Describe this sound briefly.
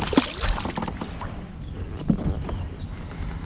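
Knocks and rustling of handling aboard a Native Watercraft Slayer Propel 10 pedal kayak.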